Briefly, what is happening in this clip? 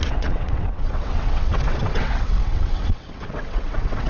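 Wind buffeting the microphone and the rattle and crunch of a downhill mountain bike riding a rough dirt trail at speed, with many small knocks from the bike over the terrain.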